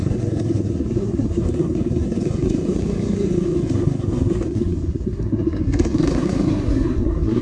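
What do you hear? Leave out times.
Coleman CT200U-EX mini bike's small single-cylinder four-stroke engine running steadily at high revs.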